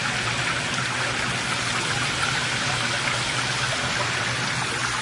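Garden hose spray nozzle on a shower pattern spraying water onto an aluminium rifle stock and a flat panel: a steady hiss of spray and splashing.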